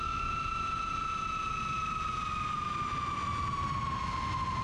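Floss 3 racing quadcopter's 1622 kV brushless motors and 6-inch three-blade propellers whining in flight. It is one steady high whine over a low rumbling noise, and its pitch sinks slowly about halfway through.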